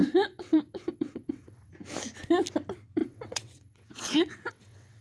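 Short wordless voice sounds among clicks and rustling from the phone being jostled and handled.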